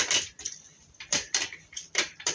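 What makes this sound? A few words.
workbench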